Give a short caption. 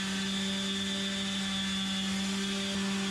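Electric orbital sander with a vacuum dust-extraction hose, running steadily against the inside of a boat hull.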